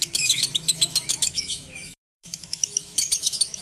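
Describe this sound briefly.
Male Fischer's lovebird singing the long, unbroken 'konslet' chatter of a male in breeding condition: runs of very fast, high clicking trills one after another.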